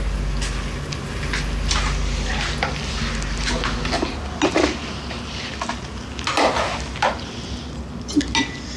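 Light clinks and knocks of tableware as a frying pan and dishes are set down on a laid breakfast table, with the sharpest knocks about six and a half seconds in and again near the end.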